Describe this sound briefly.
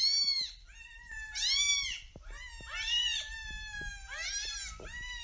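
A cat meowing over and over, about eight calls in a row, each rising and falling in pitch, the later ones longer and drawn out.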